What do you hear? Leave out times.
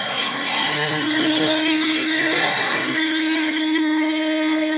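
Seagull 40 radio-controlled model airplane's engine and propeller droning steadily as it flies overhead.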